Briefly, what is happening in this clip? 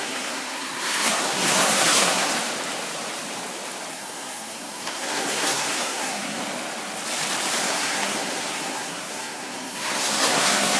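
Small bay waves breaking and washing up a sandy beach.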